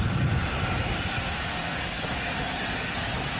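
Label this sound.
steam locomotive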